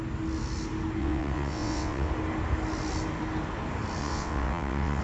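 Low, steady rumble of a train running away down the line, with a steady hum that fades out about three and a half seconds in.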